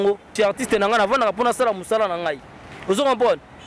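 Speech only: a man talking, with a few short pauses.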